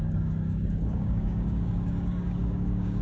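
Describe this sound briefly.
Chevrolet Silverado's 5.3-litre V8 accelerating through a Carven muffler, heard from inside the cab.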